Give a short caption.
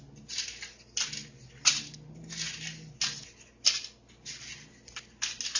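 Paper muffin liners crinkling and rustling as they are peeled apart from a stack and pressed into a muffin pan, a run of short, irregular crackles.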